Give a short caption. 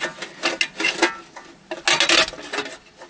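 Sheet-metal base and housing of a Coleman portable butane stove being handled and pressed together: a string of light metal clicks and rattles.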